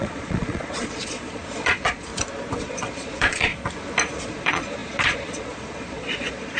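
Chopsticks knocking against an instant udon cup while working the noodles: about eight sharp clicks and taps over a few seconds, then a couple of softer sounds near the end.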